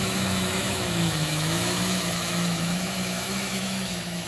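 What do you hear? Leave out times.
Minneapolis-Moline G1000 pulling tractor's diesel engine working at full power as it drags the sled.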